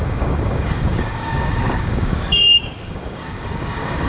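Road vehicle noise, a steady low rumble, with one short high-pitched horn beep about two and a half seconds in.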